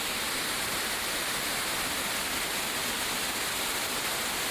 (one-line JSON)
{"title": "得子口溪, Jiaoxi Township, Yilan County - Stream sound", "date": "2016-11-18 11:48:00", "description": "Stream sound\nBinaural recordings\nSony PCM D100+ Soundman OKM II", "latitude": "24.83", "longitude": "121.75", "altitude": "145", "timezone": "Asia/Taipei"}